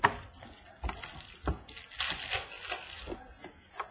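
Trading cards and their pack being handled on a table: a few short taps and knocks, with a brief rustle of cards or wrapper a little past the middle.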